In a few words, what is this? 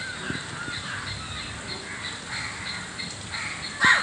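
crow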